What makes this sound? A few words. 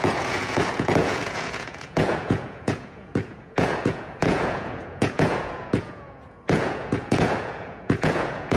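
fireworks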